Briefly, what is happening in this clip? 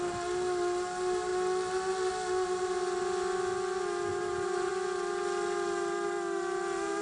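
QAV250 racing quadcopter's brushless motors and propellers whining steadily at a high pitch with a stack of overtones.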